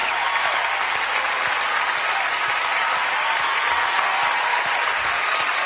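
Audience applauding steadily, with a few scattered cheers.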